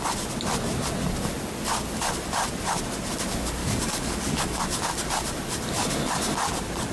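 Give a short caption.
Staedtler triplus 0.3 mm fineliner scratching on paper in short hatching strokes.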